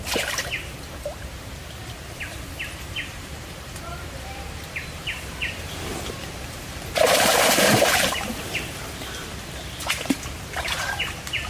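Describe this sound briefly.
Shallow stream water splashing and sloshing around a person wading, in several loud bursts separated by quieter stretches.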